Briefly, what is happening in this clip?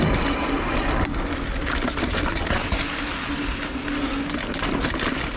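Electric mountain bike ridden down a dirt trail: tyre and rattling noise with wind on the microphone and a steady hum throughout.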